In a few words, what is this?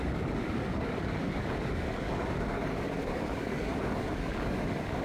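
surf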